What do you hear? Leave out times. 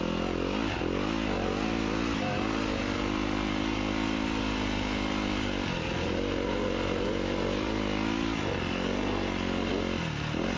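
Yamaha YZ250F four-stroke single-cylinder dirt bike engine heard from on the bike while riding.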